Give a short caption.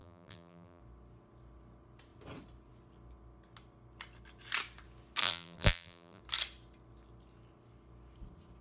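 Taurus G2C 9mm pistol being reassembled by hand, its slide fitted onto the frame and worked.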